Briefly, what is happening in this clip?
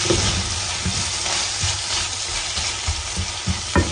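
Pasta and vegetables frying in a pan, sizzling steadily, while a wooden spoon stirs them.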